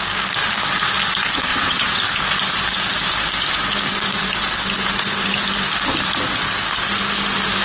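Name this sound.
frying food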